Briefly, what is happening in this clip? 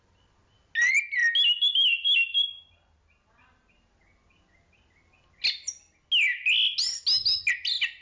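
Orange-headed thrush singing.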